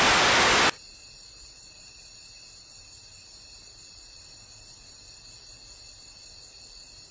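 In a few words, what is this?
TV static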